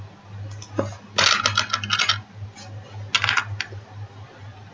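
Typing on a computer keyboard: a quick run of keystrokes about one and a half seconds in, then a shorter run a little past three seconds, over a faint low hum.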